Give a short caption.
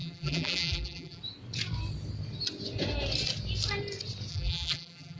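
Leaves and twigs of a potted water apple plant brushing and clicking close to the phone as the plant is handled, with a couple of sharp clicks early on. Faint bird chirps in the background.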